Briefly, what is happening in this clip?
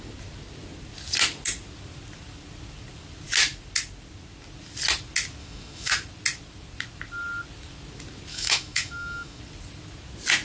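Nokia 5300 XpressMusic slider phone being snapped open and shut several times, each slide giving a sharp double click.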